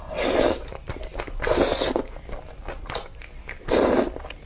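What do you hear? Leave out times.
Close-miked mukbang eating.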